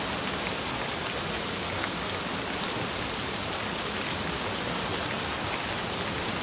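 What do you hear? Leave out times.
Gentle rain falling steadily: an even hiss of rainfall with faint, scattered drop ticks.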